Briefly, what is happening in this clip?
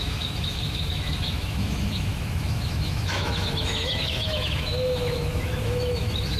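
Birds chirping and twittering over a steady low background rumble.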